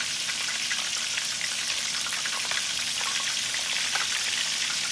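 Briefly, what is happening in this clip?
Chicken drumsticks frying in hot oil, a steady even sizzle.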